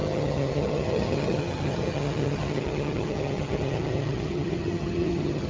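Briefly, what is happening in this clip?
Tokyo Metro commuter train pulling into the platform and braking. The rumble of its wheels builds quickly, and its traction motors whine in a pitch that falls steadily as the train slows almost to a stop.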